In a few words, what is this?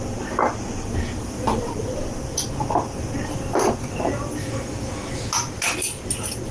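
spoon and jar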